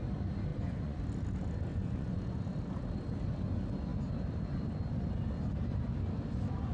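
Steady low rumbling noise with no clear pitch or rhythm.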